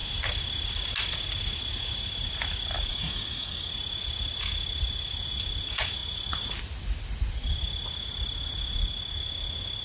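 Insects trilling steadily in high, unbroken tones, with a few faint sharp clicks, the clearest about half a second in and about five and a half seconds in.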